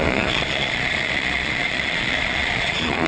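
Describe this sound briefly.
Freefall wind in a tandem skydive, rushing and buffeting over the camera microphone as a loud, steady roar.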